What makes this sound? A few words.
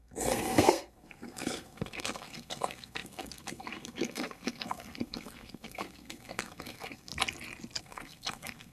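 eating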